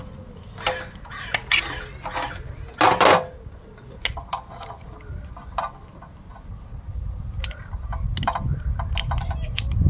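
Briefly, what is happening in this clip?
Irregular clicks, taps and knocks of a small Allen key and the plastic hood and body of a twin-lens reversing camera being handled and taken apart.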